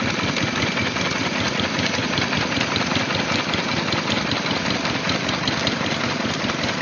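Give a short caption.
Small single-cylinder stationary engine running steadily, driving a 1920s Bentall grain mill by flat belt.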